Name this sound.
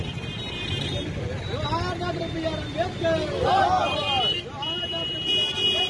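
street traffic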